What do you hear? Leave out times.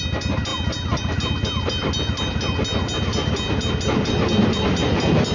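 Steam tank locomotive working a train of wooden carriages, its exhaust chuffing steadily as it approaches.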